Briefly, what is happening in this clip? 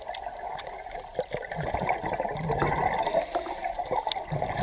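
Scuba diver's regulator breathing underwater.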